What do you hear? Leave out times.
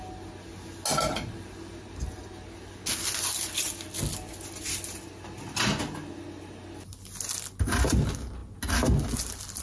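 Chef's knife cutting daikon radish and peeled taro on a wooden cutting board: several runs of quick knocks of the blade on the board, with quieter gaps between.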